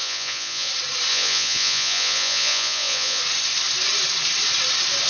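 Garlic frying in hot refined oil in a steel kadai, a steady sizzling hiss as it is slowly stirred with a metal spoon. One sharp tap of the spoon against the pan right at the start.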